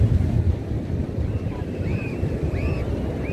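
Ocean surf breaking on a sandy beach, with wind buffeting the microphone as a steady low rumble. A few faint, short high-pitched calls sound in the background in the second half.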